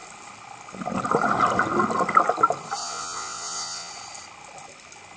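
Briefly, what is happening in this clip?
Scuba diver breathing through a regulator underwater: a short hiss on each inhale.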